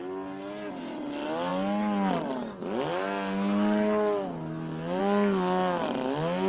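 Engine and propeller of a large radio-controlled aerobatic plane, the pitch rising and falling again and again as the throttle is worked through aerobatic manoeuvres, with sharp drops about every two seconds.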